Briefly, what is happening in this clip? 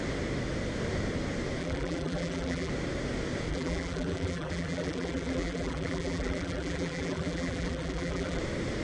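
Waterfall pouring into a rock-walled plunge pool: a steady, loud rush of water with a deep rumble underneath.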